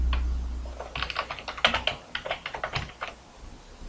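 Typing on a computer keyboard: a quick run of about a dozen keystrokes from about a second in, entering a short name.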